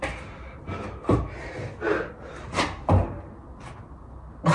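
Bodyweight burpees with push-ups: several dull thuds of feet and hands landing on a floor mat, mixed with sharp, heavy breaths of exertion.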